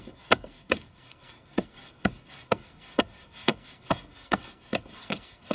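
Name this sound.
axe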